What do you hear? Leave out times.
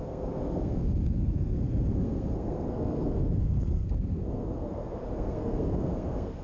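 Wind buffeting the action camera's microphone in paraglider flight: a loud, low rumble that rises and falls in waves.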